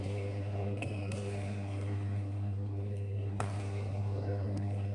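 Badminton rally: rackets hitting the shuttlecock as sharp clicks, the loudest about three and a half seconds in, with short squeaks of court shoes on the mat, over a steady low hum in a large hall.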